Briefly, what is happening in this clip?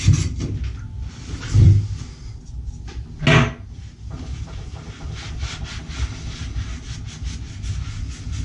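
A strip of abrasive cloth pulled back and forth around a 1/2-inch copper pipe in rapid rubbing strokes, shoeshine-style, cleaning the copper bright before soldering.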